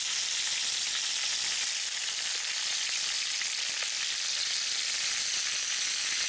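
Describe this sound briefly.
Whole chicken and vegetables sizzling in hot fat in a large aluminium pot: a loud, steady hiss.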